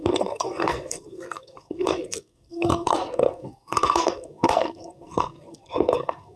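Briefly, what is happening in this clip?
Close-up chewing and crunching of a hard, brittle white food on a clip-on mic.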